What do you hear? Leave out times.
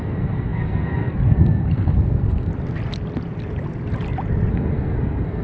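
Wind on the microphone and water lapping around a small boat at sea, a steady low rushing noise, with a few short knocks and clicks from the boat scattered through it.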